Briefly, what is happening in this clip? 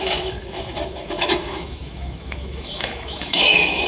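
A steel spoon scraping and knocking in an earthenware pot as fried dried red chillies are lifted out of the oil.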